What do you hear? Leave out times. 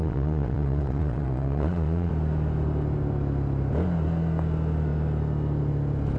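Stock exhaust of a 2022 Honda XRE 300 Rally's single-cylinder four-stroke engine heard while riding, its note dropping and rising abruptly several times.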